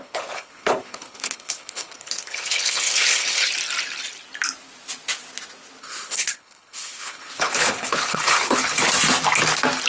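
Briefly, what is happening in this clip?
A few knocks as things are handled in a plastic tub.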